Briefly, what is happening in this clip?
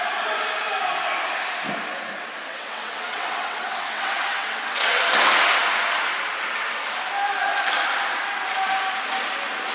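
Ice hockey play in an indoor rink: puck and sticks knocking and thudding against the boards, with players' voices calling out.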